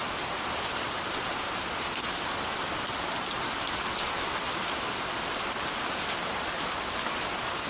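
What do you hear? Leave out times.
Rain ambience track: steady rain falling on a surface, an even hiss with many small drop ticks scattered through it.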